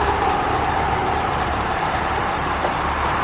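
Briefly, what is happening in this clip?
Heavy tow truck's diesel engine running steadily, powering the hydraulic boom.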